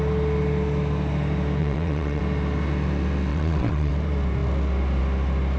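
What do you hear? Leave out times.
Bobcat T590 compact track loader's 66 hp Tier 4 diesel engine running steadily as the machine drives and turns on its rubber tracks, with a wavering whine over the drone.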